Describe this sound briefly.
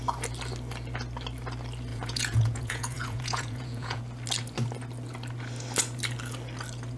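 Close-miked wet chewing, biting and lip-smacking of people eating chicken wings and pizza, full of quick sharp wet clicks, over a steady low hum.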